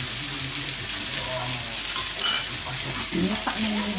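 Meat sizzling steadily in a frying pan on a tabletop gas burner while it is stirred, with a few light clicks of utensils against the pan.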